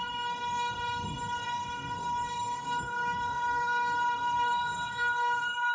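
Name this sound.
scooter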